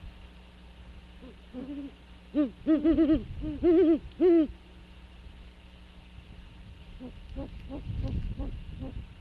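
Great horned owl hooting: a run of about eight low hoots in the first half, then a fainter run of hoots near the end.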